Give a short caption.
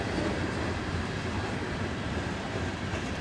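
Railroad cars rolling past on the track, with wheels clicking over the rail joints.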